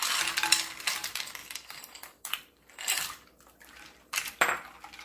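Ice cubes tipped into a glass bowl of cold soup, clattering together for about a second and a half, then a few short clinks and knocks as a wooden spoon stirs the ice against the glass.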